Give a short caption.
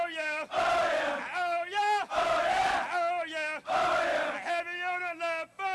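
Many male voices chanting a military cadence in unison, loud and shouted, in a steady rhythm.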